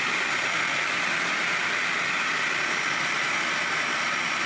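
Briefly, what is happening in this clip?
Electric food processor running at speed as halved oranges are pushed through its feed tube onto the slicing disc, a loud steady motor noise.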